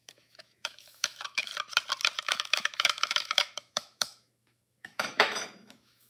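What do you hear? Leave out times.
A utensil stirring and clinking rapidly against the inside of a cup, mixing hand-feeding formula.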